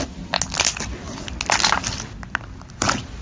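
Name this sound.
slime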